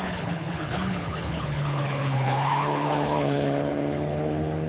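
Renault Clio rally car driven hard through a tarmac hairpin, its engine note held strong, with tyre squeal. The sound cuts off suddenly near the end.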